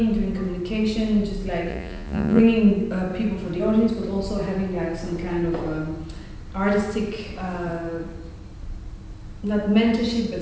Helios Theater, Hamm, Germany - What do you know about Rwanda…
After-performance talk by the team of Ishyo Art Centre Kigali. Carole Karemera and her team of actors had come to Hamm for a week as guests of the Helios Children Theatre and the “hellwach” (bright-awake) 6th International Theatre Festival for young audiences.
With Carole Karemera, Michael Sengazi and Solange Umhire (Ishyo Art Centre), moderated by Birte Werner of the “Bundesakademie fur Kulturelle Bildung” (academy of cultural education); introduced by Michael Lurse (Helios Theater).
The entire talk is archived here:
19 June, ~18:00